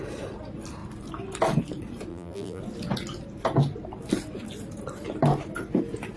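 Wet mouth clicks and smacks of people chewing food eaten by hand, at irregular intervals, with a few louder smacks about one and a half, three and a half and five seconds in.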